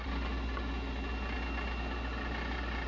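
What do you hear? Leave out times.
Steady machine hum, a motor running with no load and no grinding.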